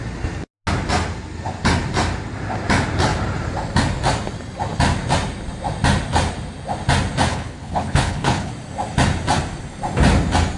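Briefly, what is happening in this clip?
Daheng PG 1500 silicone potting and dispensing machine running.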